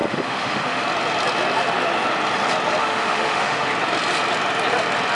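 Steady outdoor din at a large building fire: vehicle engines running and people's voices in the background.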